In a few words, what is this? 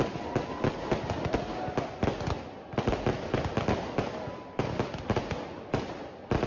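fireworks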